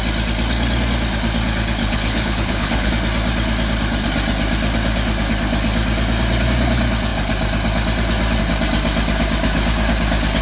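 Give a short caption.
Engine of a homemade wood-hauling truck running steadily, its low note shifting slightly a couple of times.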